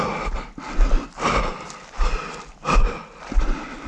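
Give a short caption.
A runner's hard breathing.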